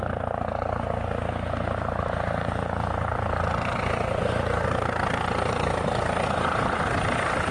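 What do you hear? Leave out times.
Eurocopter EC 135 helicopter's rotor and twin turbine engines, growing slowly louder as it comes in to land.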